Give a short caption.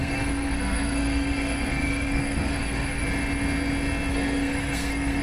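Mil Mi-8 helicopter's twin turboshaft engines and main rotor running steadily, heard inside the cockpit: a loud, even drone with a steady high turbine whine over it. A few faint ticks are heard now and then.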